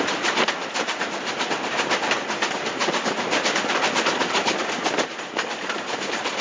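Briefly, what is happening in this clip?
Black Five steam locomotive 44806 working a train, heard from a carriage behind it: a fast run of sharp exhaust beats over steady running noise.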